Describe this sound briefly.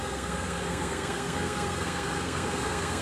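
Engine of a small tracked rice-hauling tractor running steadily as the machine drives through the rice field, growing louder as it approaches.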